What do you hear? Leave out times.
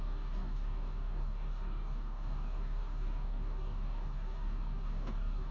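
A 2010 IC FE school bus's MaxxForce DT inline-six diesel engine runs with a steady hum, and a few light clicks or rattles come through.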